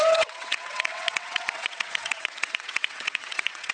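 Audience applauding with dense, steady clapping. It opens with a loud rising cheer, the loudest sound here, which drops back after about half a second and carries on fainter for about two seconds more.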